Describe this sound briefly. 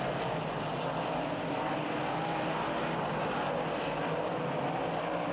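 A field of 358 dirt modified race cars running laps, their small-block V8 engines blending into one loud, steady engine noise with no breaks.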